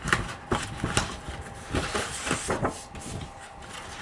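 Patterned cardstock being handled and pressed together by hand over double-sided tape: a string of irregular paper rustles and light taps.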